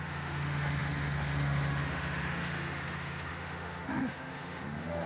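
Dogs at play, with a brief dog vocal sound about four seconds in and another starting near the end, rising in pitch, over a steady low hum.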